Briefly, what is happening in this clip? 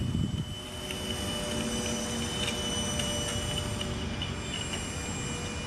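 Homemade RC boat's small electric motor and propeller running at speed.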